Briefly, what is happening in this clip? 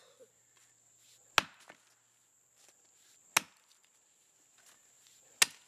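Ax chopping into the front notch of a standing tree, clearing the felling notch.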